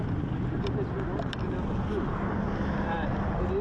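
Wind buffeting the microphone of a body-worn camera outdoors, a steady low rumble, with faint voices in the background toward the end and a single sharp click about one and a half seconds in.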